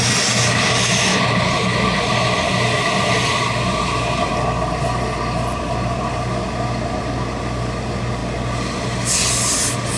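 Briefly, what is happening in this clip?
Hose-fed industrial steam iron pressing coat lining fabric.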